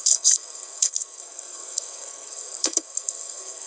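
Computer keyboard keys being typed and a mouse button being clicked: about half a dozen short, sharp clicks, scattered irregularly, some in quick pairs.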